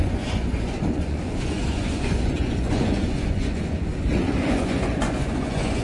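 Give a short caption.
BTPN tank wagons of a freight train rolling past close by, a steady rumble of wheels on rails.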